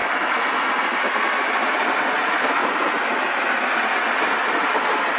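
Steady cabin noise of a Zenith CH750 Cruzer light aircraft in level flight: engine, propeller and wind blending into an even, unchanging rush.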